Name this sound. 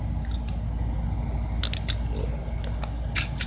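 toy car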